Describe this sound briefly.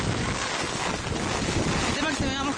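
Steady noise of heavy rain with wind buffeting the microphone.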